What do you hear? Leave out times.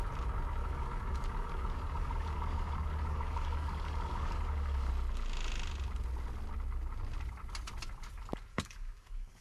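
Piper Cherokee Six's single piston engine running at low power while taxiing.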